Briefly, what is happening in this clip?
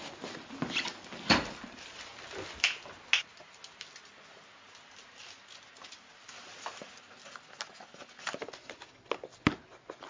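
A cardboard shipping box and its packaging being handled and unpacked: scattered knocks, scrapes and rustles, with a few sharper knocks.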